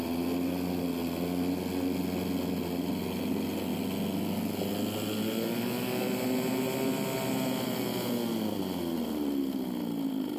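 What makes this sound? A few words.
outboard motor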